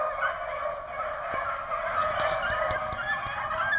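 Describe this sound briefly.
A pack of beagles baying on a rabbit's trail, many hound voices overlapping without a break.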